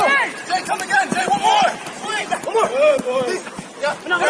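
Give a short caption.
Footballers shouting and calling to one another across an outdoor pitch.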